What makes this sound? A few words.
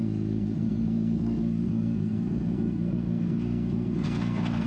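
car engine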